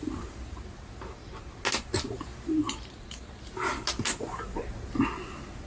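Clicks and taps of small plastic and carbon-fibre parts of a Yokomo MD1.0 RC car kit being handled and fitted together by hand. They come in a few scattered bursts from about one and a half seconds in.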